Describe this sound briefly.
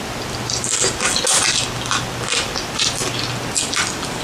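Blue crab shell and leg pieces cracking and snapping under the fingers as the legs are broken apart and picked for meat: a string of faint, irregular clicks and crackles.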